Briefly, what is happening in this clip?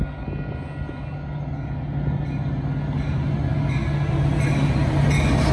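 Metra commuter train approaching and pulling into the station cab car first, on bi-level stainless coaches.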